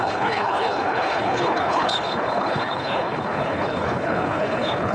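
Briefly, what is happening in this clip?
Football stadium crowd noise with voices over it, holding steady at a loud level.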